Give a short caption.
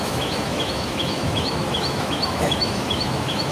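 A small bird calling over steady outdoor background noise: a few slurred chirps.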